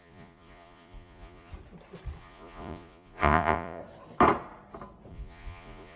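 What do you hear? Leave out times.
Aerosol cans of Barbasol shaving cream being shaken by hand, a faint sloshing.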